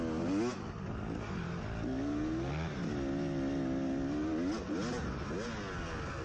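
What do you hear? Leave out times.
Off-road vehicle engine on the throttle, revving up and down over and over.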